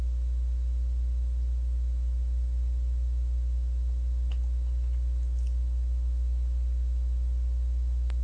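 Steady low electrical hum, unchanging throughout, with a few faint clicks.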